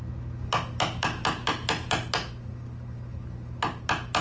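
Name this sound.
chisel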